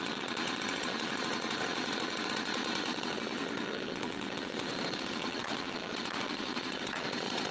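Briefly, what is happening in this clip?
Husqvarna 3120 chainsaw with a 50-inch bar left idling steadily while an axe pounds felling wedges into the back cut of a big pine.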